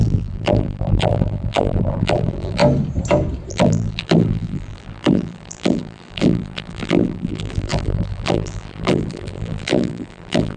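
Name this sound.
axe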